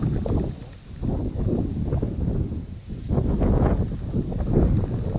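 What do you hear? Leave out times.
Ducks and geese calling: repeated quacks and honks as a flock works toward the decoys.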